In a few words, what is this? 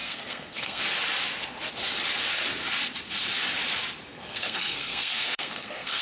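scraping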